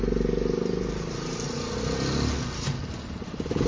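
Engine of a small enclosed three-wheeled motor vehicle running as it drives up, a steady pulsing drone that grows louder near the end as it comes close.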